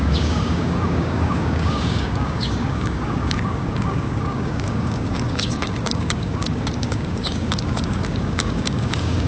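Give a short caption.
Cat lapping and chewing a soupy treat from a small cup in close-up: a long run of quick, irregular clicks of tongue and mouth, over a steady low rumble.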